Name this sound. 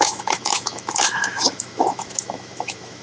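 wrapper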